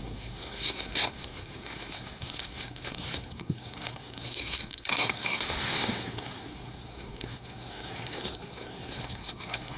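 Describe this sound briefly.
Hands digging through soil and gravel to lift a strawberry plant.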